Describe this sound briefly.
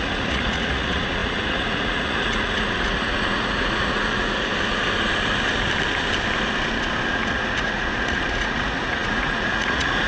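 Honda scooter running at a steady cruise while ridden, with wind rushing over the microphone.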